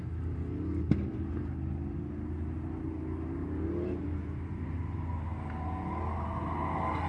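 Distant stunt-car engines revving up and down during burnouts and skids, over a steady low rumble. A single sharp knock comes about a second in, and another car's engine grows louder near the end.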